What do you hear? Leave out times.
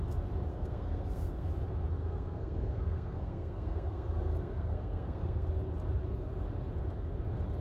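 Steady low rumble of road and engine noise inside a car's cabin while it drives along a highway.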